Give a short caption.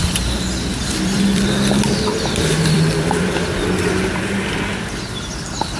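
Golden retriever puppy chewing, with faint scattered clicks of its teeth, while small birds twitter in the background.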